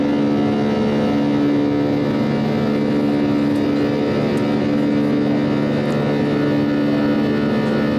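Passenger aircraft engines and airflow heard inside the cabin during the climb out: a steady drone with several constant low hum tones over a rushing noise.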